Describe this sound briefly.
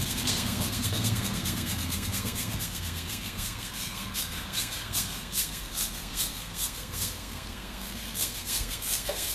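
Hands rubbing and kneading through hair and over the scalp in an Indian head massage: a steady run of soft rustling, scratchy strokes close to the microphone, coming in quick rhythmic pulses.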